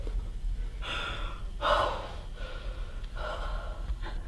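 A person breathing hard close to the microphone: about three heavy, gasping breaths.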